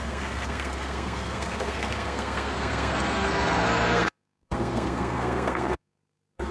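Inland motor cargo ship passing close, its diesel engine a steady low drone under the rushing of its bow wave. The rushing grows louder up to about four seconds in. The sound then cuts out completely twice for a moment.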